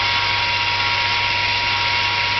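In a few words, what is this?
cordless drill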